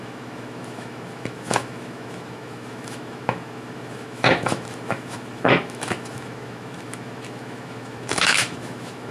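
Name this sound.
playing cards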